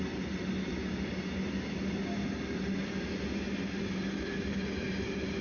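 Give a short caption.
Freight train of tank wagons rolling past close by: a steady rumble of wheels on rails with a steady low hum.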